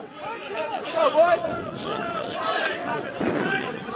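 Indistinct shouting and calling from several men's voices, overlapping and with no clear words.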